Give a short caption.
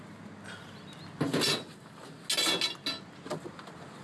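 A campervan's exterior storage hatch being unlatched at its handle and swung open: several separate knocks and clunks.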